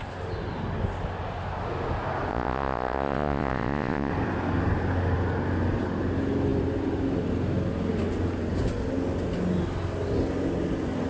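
Road traffic alongside: a car passes, swelling and fading about two and a half to three and a half seconds in, then a steady engine hum carries on.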